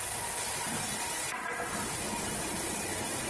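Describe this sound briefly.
Overhead crane hoisting a large log on wire-rope slings.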